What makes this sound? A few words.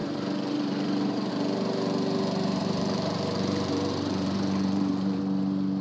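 lawn mower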